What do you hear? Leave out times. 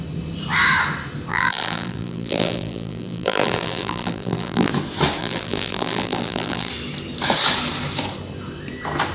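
Metal spoon scraping inside a jar and tapping on a drip coffee maker's filter basket as coffee powder is spooned in: a scattered series of scrapes and sharp clicks.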